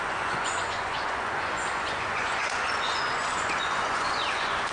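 Birds chirping in short, high calls over a steady outdoor background hiss, with a single sharp click about two and a half seconds in.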